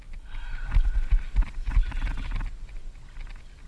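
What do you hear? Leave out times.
Spinning fishing reel whirring in three short bursts while under load from a hooked tarpon.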